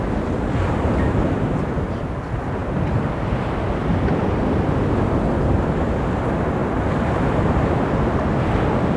Soundscapes > Urban
AMB Calella beach waves German tourists LR
Calella beach with German speaking tourists.
barcelona, calella, catalunya, field-recording, german, stereo, tourists, waves